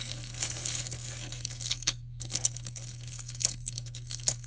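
Crinkling and rustling of packing material as a box of mixed jewelry is rummaged through by hand, with many small clicks and taps.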